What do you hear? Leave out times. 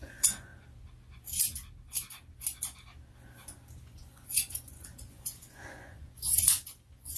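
Grooming scissors snipping the hair on a dog's face.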